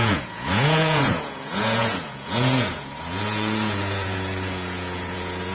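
Electric motor spinning a two-blade propeller on a homemade RC car. It is revved up and down in three short bursts, each a rising and falling whine, then held at a steady speed from about three seconds in.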